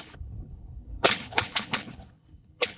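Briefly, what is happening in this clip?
A Del-Ton Echo 316L AR-15 rifle in 5.56 NATO fired semi-automatically in quick strings of about two to six shots, with short pauses between the strings.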